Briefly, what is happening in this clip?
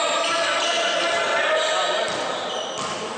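A basketball bouncing and being dribbled on a gym floor during play, with indistinct voices of players and onlookers calling out throughout, echoing in the gymnasium.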